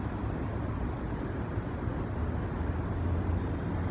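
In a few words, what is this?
traffic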